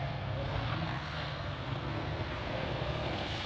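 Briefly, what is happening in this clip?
Sport quad (ATV) engine running under throttle, its note rising and falling as the rider works across sandy, uneven track.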